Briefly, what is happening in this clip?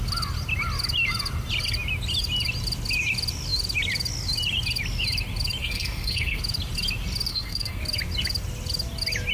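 Songbirds chirping and calling in many short, quick notes over a low steady rumble.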